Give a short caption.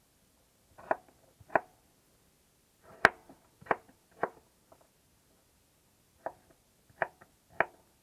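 Kitchen knife chopping potato on a wooden cutting board.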